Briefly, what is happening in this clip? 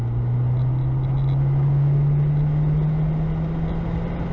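Car engine under hard acceleration, heard from inside the cabin over heavy road and wind noise.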